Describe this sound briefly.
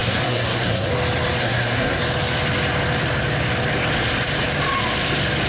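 Freight train hauled by Union Pacific diesel locomotives rolling past close by: a steady rumble of steel wheels on rail with clickety-clack and some wheel squeal.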